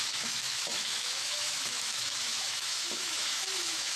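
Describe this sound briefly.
Chicken and vegetables sizzling in a hot stir-fry wok as a wooden spatula turns them through freshly added mustard, with a steady frying hiss and occasional light knocks of the spatula against the pan.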